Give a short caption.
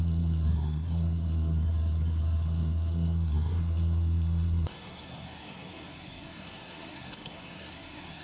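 Bobcat mini track loader's engine running steadily and loudly while its root grapple works a tree stump, with a few short sharp clicks.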